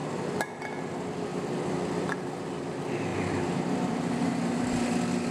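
Large lathe's electric drive motor and V-belt pulleys running steadily with a hum, the motor still running after the drive has jumped out of gear. Two sharp metallic clicks ring out, about half a second in and just after two seconds in.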